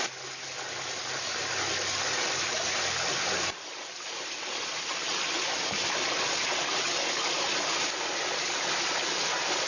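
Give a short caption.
Steady rushing of a forest stream, a continuous hiss of running water. Its level drops suddenly and swells back a few times.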